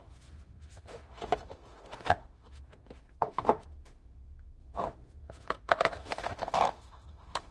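Hands handling a Losi Mini-T 2.0 RC truck: irregular plastic clicks, taps and rustles as the wiring is tucked into the chassis and the plastic body shell is fitted back on.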